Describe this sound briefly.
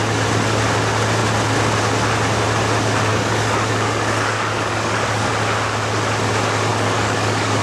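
Onboard sound of a vehicle cruising along an open road: a steady rush of wind and road noise over a low, even engine hum.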